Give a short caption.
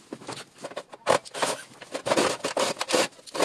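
Irregular clatter of handling: knocks, clicks and scrapes as the electric heater's perforated metal bottom cover is fitted back on and the heater is moved about.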